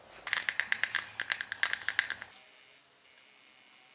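Wooden stick stirring two-component paint in a small plastic cup, knocking against the cup in a quick run of clicks that lasts about two seconds.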